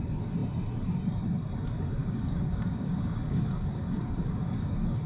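Boeing 777-300ER economy cabin noise in cruise: a steady low rumble of airflow and engines, with a few faint light clicks.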